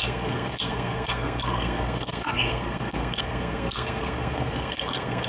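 Close-up chewing and wet mouth clicks of a person eating orange segments, with scattered short smacks, the loudest a little under two and a half seconds in.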